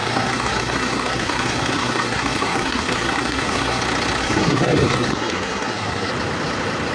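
Vehicle engine idling steadily, with a short louder rumble about four and a half seconds in. The sound then changes abruptly to a quieter steady outdoor noise without the engine hum.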